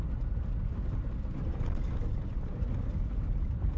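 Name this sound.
car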